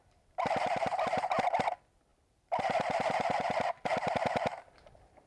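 Airsoft M4A1 rifle firing on full auto in short bursts of about one to one and a half seconds, each a rapid string of shot clicks over the whir of its mechanism; the last two bursts are almost back to back.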